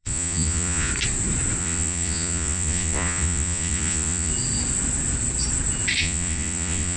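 Insects making a steady, high-pitched drone: a single unbroken tone that cuts in abruptly a moment in, with a few faint chirps and clicks over it.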